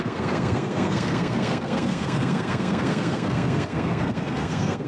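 Freight train of covered hopper cars rolling past, a steady rumble of steel wheels on the rails.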